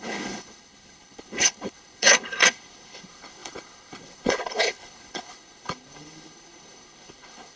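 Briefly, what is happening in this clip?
A scribing tool scratching short strokes along a brass sheet against a steel square.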